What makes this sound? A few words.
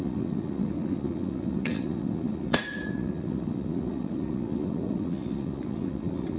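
hammer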